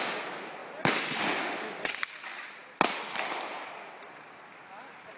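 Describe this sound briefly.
Gunfire on an outdoor range.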